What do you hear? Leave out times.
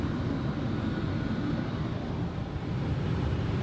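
Automatic car wash air-dryer blowers running, a loud steady rush of air heard from inside the car during the drying stage.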